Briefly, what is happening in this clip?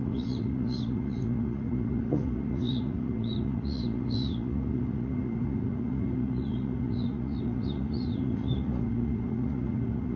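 A steady low hum.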